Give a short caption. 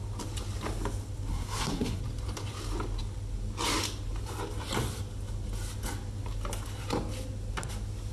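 Cardboard toy box being handled and opened by hand: scattered taps, scrapes and rustles of the cardboard.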